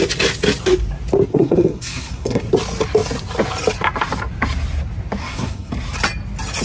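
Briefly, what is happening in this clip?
Metal hand tools working gritty cement and gravel mix: irregular scraping, scooping and clinking of a trowel and scoop in the mix and against the tile mould.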